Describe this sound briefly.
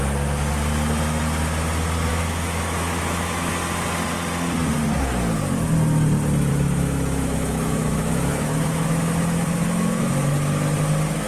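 Chery SQR484F 2.0-litre 16-valve four-cylinder petrol engine revved and held at high revs.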